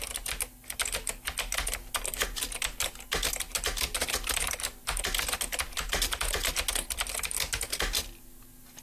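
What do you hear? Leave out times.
Fast typing on a Copam K-450 (LogoStar KU-450) keyboard with Copam mecha-membrane switches and thin ABS double-shot keycaps: a dense, unbroken run of keystroke clacks with occasional louder strikes.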